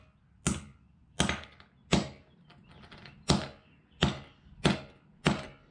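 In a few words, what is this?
hammer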